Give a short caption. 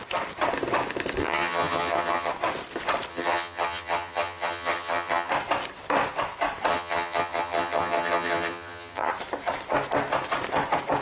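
Chef's knife rapidly chopping fresh mint and cilantro on a wooden cutting board.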